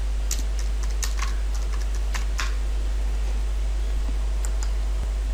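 A few faint, scattered key clicks of computer keyboard typing over near-silent room tone.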